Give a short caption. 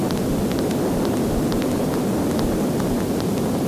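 Steady engine and airflow noise of a single-engine Cessna light aircraft in flight: an even, dense rush with faint irregular ticks over it.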